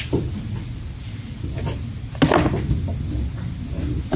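A few light knocks and clicks as the cut-open halves of a plastic coolant expansion tank are handled, the sharpest about two and a half seconds in, over a low room hum.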